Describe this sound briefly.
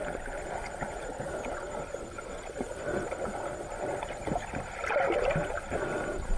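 Muffled underwater sound of shallow seawater heard through a submerged camera: uneven surging and gurgling water. A few sharp knocks stand out.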